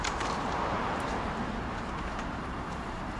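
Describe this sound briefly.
Steady city street ambience: a hum of road traffic.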